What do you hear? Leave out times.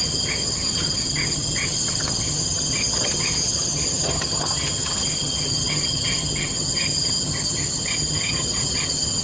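Chorus of insects.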